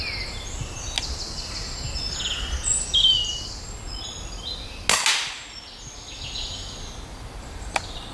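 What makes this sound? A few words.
air rifle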